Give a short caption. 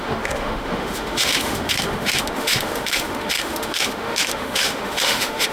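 A few scattered knocks.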